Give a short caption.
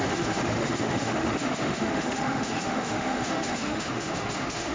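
Diesel locomotive of a ballast train running at idle, a steady engine hum.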